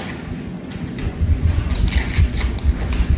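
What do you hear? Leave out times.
Paper wrapping and a paper bag rustling and crinkling as they are handled, with scattered clicks and low bumps.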